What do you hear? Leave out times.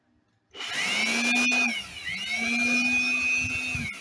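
Small handheld electric blower running with its nozzle over a laptop keyboard to clear dust.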